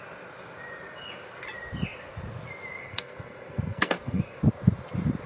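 Knocks and sharp clicks of handling at a Kelly Kettle's fire base as small sticks are fed in to get the fire going, coming thickest in the second half. Birds chirp faintly in the background.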